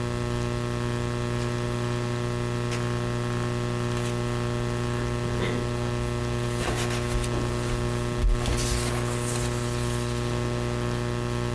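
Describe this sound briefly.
Steady electrical mains hum with a faint buzz, heard in the pause of the sermon recording.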